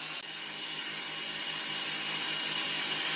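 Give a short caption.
Sandpaper pressed by hand against a wooden vase spinning on a wood lathe: a steady rubbing hiss over the hum of the lathe's motor.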